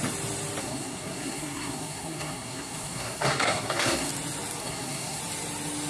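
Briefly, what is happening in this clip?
Komatsu hydraulic excavator's diesel engine running steadily as it works in brush, with about six short loud noisy bursts spread through.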